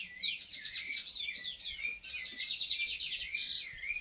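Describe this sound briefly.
Songbirds singing in fast, repeated chirping trills, loud and in phrases with short breaks.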